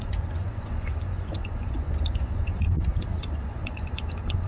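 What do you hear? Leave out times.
Automatic transmission fluid trickling from a plastic bottle through a plastic funnel into an engine's oil filler, with small irregular wet clicks as it pours.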